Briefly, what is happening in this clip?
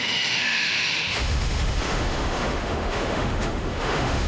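Boeing 727 jetliner's engines whining as it comes in low, the whine falling in pitch.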